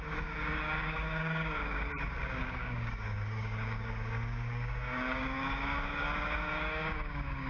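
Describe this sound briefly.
Car engine driven hard, its revs climbing and falling again and again as the driver accelerates, lifts and shifts gear.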